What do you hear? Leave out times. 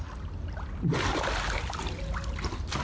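Water splashing and dripping in a small inflatable pool as men come up after holding their breath underwater.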